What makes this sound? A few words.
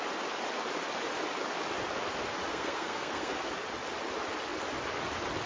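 stream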